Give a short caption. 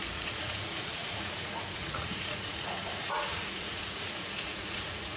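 Vegetables sizzling steadily in a nonstick frying pan while a silicone spatula stirs them, with a few soft scrapes and taps of the spatula against the pan.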